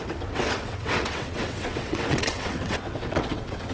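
Flexible duct hose crinkling and rustling in short scrapes as it is worked by hand onto a blower fan's outlet, with a couple of firmer rustles a little after three and a half seconds in.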